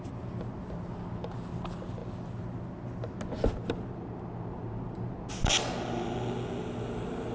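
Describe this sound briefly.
DC TIG welding arc on aluminum plate.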